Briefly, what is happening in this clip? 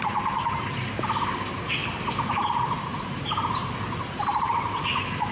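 Outdoor animal calling.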